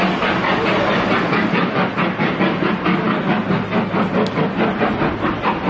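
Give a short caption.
Steam locomotive working hard.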